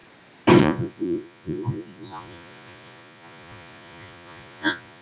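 Typing on a computer keyboard: scattered light key clicks, with one sharper click near the end. A short, louder burst of noise comes about half a second in.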